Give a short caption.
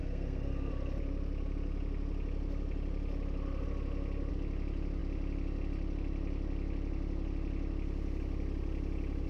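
John Deere compact tractor's diesel engine running steadily, loud and close.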